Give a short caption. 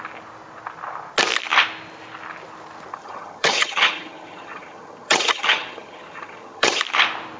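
CZ 512 semi-automatic .22 WMR rimfire rifle fired with a moderator fitted.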